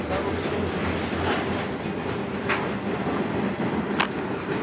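Double-stack intermodal freight train's cars rolling across a steel trestle: a steady rumble and rattle of wheels on the rails. Two brief sharp clicks come a little past halfway and near the end.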